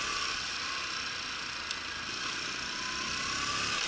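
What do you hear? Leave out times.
50cc Honda Super Cub's small single-cylinder four-stroke engine running while the bike is ridden through traffic, picked up by a helmet camera together with wind noise, with a few faint changes in pitch and some light clicks.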